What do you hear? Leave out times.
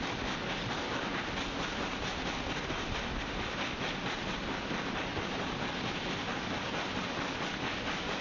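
Lambton Tank No. 29, an 0-6-2 tank steam locomotive, working hard up a steep gradient at the head of the train, its exhaust and the carriages' running noise heard steadily from an open carriage window.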